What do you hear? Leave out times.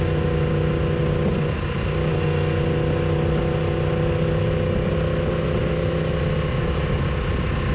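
A motorcycle engine running steadily under way over a continuous rushing noise.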